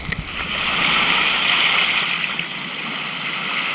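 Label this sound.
surf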